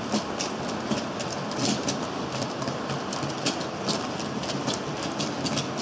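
HO-scale model freight train of car-carrier and open wagons rolling past on the track: a steady rolling rumble of small metal wheels on rail, with irregular clicking from the wheels, the loudest click about one and a half seconds in.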